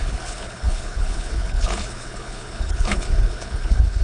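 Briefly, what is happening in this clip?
A silicone spatula stirring and scraping a sticky sugar, butter and syrup mixture around a stainless steel saucepan, with a few sharp taps against the pan, over a loud uneven low rumble.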